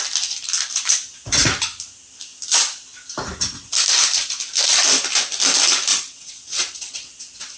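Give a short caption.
A Select baseball card pack being torn open.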